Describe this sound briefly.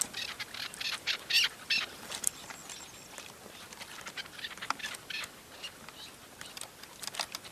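Chukar partridge calling.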